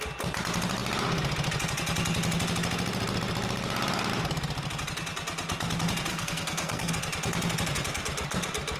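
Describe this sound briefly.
Small diesel engine of a homemade mini bike running with a rapid, even knocking beat. It grows louder and softer several times as the revs change.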